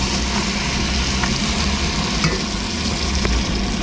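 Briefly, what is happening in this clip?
Satay paste and spices sizzling in hot oil in a stainless steel pot.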